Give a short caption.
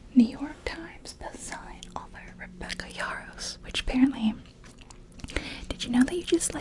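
A woman whispering close to the microphone, with small mouth clicks between her words.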